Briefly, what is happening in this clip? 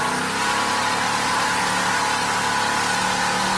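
Oldsmobile 350 V8 race car heard from inside the cab, running hard at high revs with its note rising and falling. The driver lifts briefly off the throttle several times, typical of backing off for the turns of an oval.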